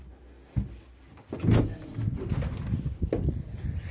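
A wooden door being opened: the handle and latch click, then a sharp knock about one and a half seconds in. Uneven rumbling noise follows as the door swings open to the outside.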